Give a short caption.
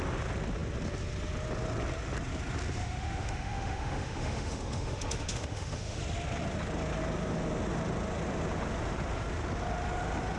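Racing kart engine recorded onboard, its note rising as it accelerates and falling as it slows for corners, several times over, above heavy wind and chassis rumble.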